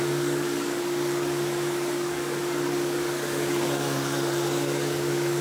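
Simplicity 7350 upright vacuum's 12-amp two-stage motor running steadily while vacuuming carpet: a constant motor hum over a rush of air, with slight rises and falls in level.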